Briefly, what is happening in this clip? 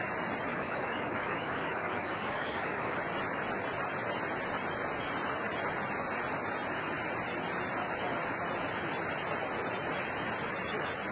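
Muddy floodwater rushing through a street in a flash flood, a loud, steady torrent.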